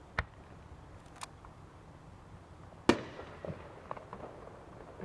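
Aerial firework shells bursting: a sharp bang, a fainter one about a second later, then the loudest bang about three seconds in with a lingering tail, followed by a scatter of smaller pops.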